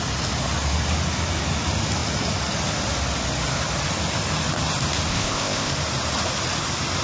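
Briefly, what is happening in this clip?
Steady rushing splash of the pond's fountain jets.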